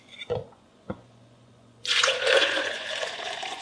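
Two light knocks, then about halfway through a hot cocoa mixture begins pouring from a stainless steel saucepan into a plastic blender cup in a steady stream.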